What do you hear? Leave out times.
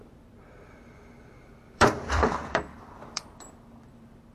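.45 ACP Glock pistol fired with 230-grain full-metal-jacket rounds.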